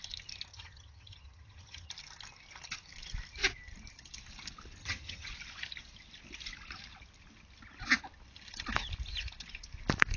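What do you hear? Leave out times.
Runner ducks dabbling in a tub of water: soft splashing and dripping with quiet quacks and many short, scattered light clicks.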